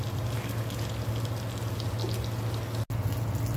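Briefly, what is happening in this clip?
Food frying in hot oil in a metal wok and being stirred.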